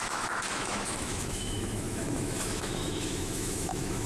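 A steady low rumble with an even pulsing pattern, like an engine running, and a few faint clicks over it.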